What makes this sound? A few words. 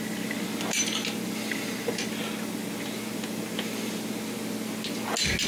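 pizza cutter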